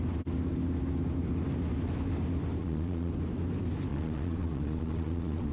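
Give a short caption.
Limited modified race car's fresh V8 engine, heard from inside the cockpit, running at a steady moderate speed with no hard revving, as when circling at caution pace.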